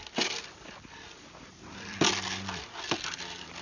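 Three sharp crunching thumps, about half a second in, just past two seconds and near the end, from someone moving fast on foot through pasture grass with a handheld camera. Between them comes a low, steady droning tone lasting about a second, with a shorter one after it.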